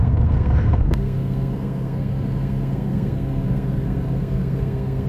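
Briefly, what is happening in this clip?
Mini excavator's diesel engine running loudly, heard from inside the cab.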